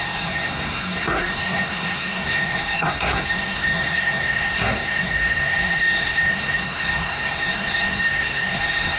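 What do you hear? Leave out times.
Electric mixer motor running steadily with an even whine, beating the eggs for a sponge cake batter. A few short knocks come from round metal cake pans being handled.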